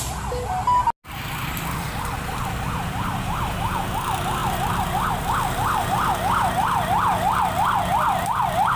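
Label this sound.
siren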